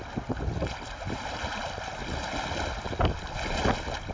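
Wind buffeting the microphone in uneven low rumbling gusts, with a hard gust about three seconds in, over a steady wash of choppy water.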